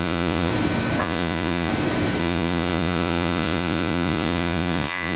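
Steady kitchen room hum with a small click a little over half a second in, then one sharp clink of kitchenware with a short ring about four and a half seconds in, as seeds are sprinkled over pastries on a baking tray.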